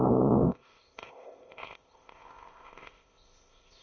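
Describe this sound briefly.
A loud, muffled booming shot sound dying away.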